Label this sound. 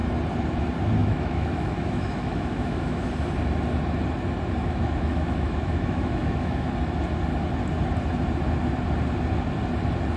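ship engine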